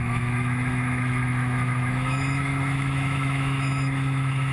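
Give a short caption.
RC model Cessna's motor and propeller running steadily, heard from a camera aboard the plane.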